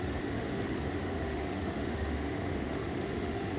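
Steady low mechanical drone with a faint hiss, the hum of a running fan or kitchen appliance, holding level throughout.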